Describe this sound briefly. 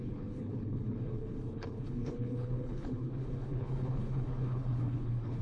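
Car engine and road noise heard from inside the cabin while driving: a steady low drone, with the engine pitch drifting up and down a little a few times.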